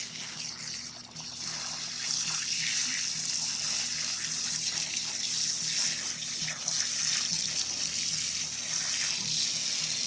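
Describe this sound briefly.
Water from a garden hose splashing onto the water surface and into a manatee's mouth.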